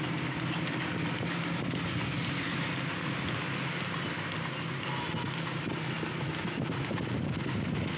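A vehicle engine running steadily while moving at road speed, with wind buffeting the microphone; the gusty rumble grows heavier in the last few seconds.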